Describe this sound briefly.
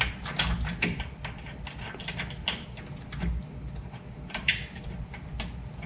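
Irregular small metallic clicks and ticks as nuts are threaded by hand onto the bolts of a GAST PCA-10 compressor's head.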